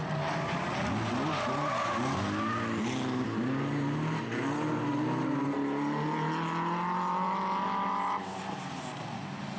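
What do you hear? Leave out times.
Bilcross cars' engines revving hard through a corner, the pitch climbing and dropping again and again with throttle and gear changes, over the noise of tyres skidding on gravel.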